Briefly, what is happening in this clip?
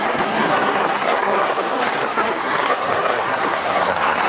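Riding a Yamaha Xabre 150 motorcycle in traffic: a steady, loud rush of wind and road noise on the bike-mounted camera's microphone.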